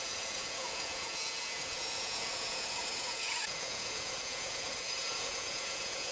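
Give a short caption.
Woodworking power machinery running steadily on hardwood, with a high hiss.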